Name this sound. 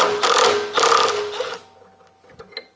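impact driver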